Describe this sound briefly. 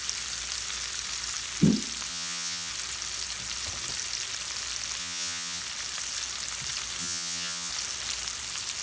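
Chopped bell peppers and onions sizzling steadily in oil in a stainless-steel skillet, with a few isolated clicks.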